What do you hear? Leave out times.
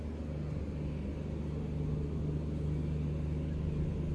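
Diesel locomotive engine idling.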